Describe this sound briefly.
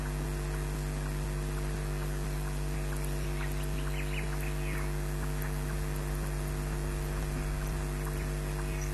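Steady electrical mains hum with hiss from an osprey nest camera's sound feed. A few faint, short, high chirps come now and then, which the uploader labels as noise from the egg under the incubating osprey.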